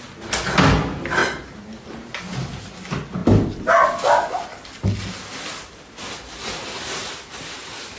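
Drawers and furniture knocked and thumped during a room search: a few sharp knocks, the loudest about half a second in. A short burst of barking comes around three and a half seconds in.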